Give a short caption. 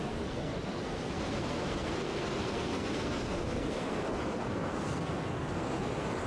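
Ocean surf washing over jetty rocks, with wind buffeting the microphone.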